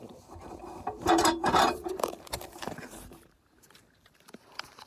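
Scuffling and rubbing of clothing and gloves against the phone's microphone as a resisting goat is held for an oral dose of selenium gel. The loudest scraping comes one to two seconds in, then it dies down.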